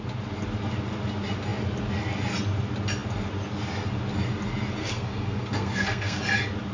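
Metal spatula scraping against a heavy griddle (tava) as it works under a thin rice-flour crepe to loosen and turn it. There are scattered scrapes, the sharpest about two and a half seconds in and again near the end, over a steady low hum.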